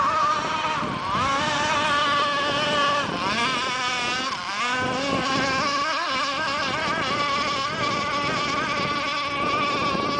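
Radio-controlled gas model racing boats running flat out, their small two-stroke engines whining at high revs, with water spray hissing. The engine note wavers and dips in pitch about halfway through as a boat turns or passes.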